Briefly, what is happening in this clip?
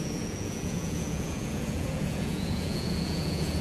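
Steady low rumble and hum of vehicles.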